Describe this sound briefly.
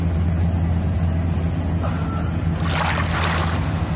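Boat motor running at a steady low hum.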